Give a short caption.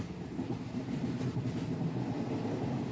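A train running on rails: a steady rumble with many small clicks of the wheels on the track.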